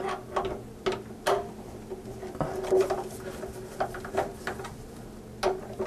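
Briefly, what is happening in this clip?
Scattered small metallic clicks and scrapes of a screwdriver loosening the wire-lead terminal screws on an electric water heater's upper heating element, over a faint steady hum.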